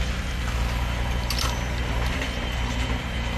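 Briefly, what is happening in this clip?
Steady low engine rumble of heavy machinery at the site, with people talking and three sharp knocks.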